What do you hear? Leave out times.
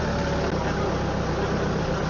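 Motor vehicle engine running steadily: a loud low hum with a faint steady whine above it, heard from on board the moving vehicle.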